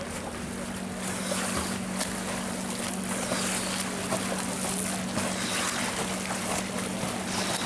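Front-crawl swimmers racing through icy water, their strokes making continuous irregular splashing, with wind on the microphone and a steady low hum underneath.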